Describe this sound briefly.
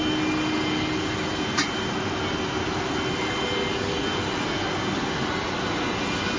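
An automatic laminating machine running with a steady mechanical hum and whir over the hall's background noise.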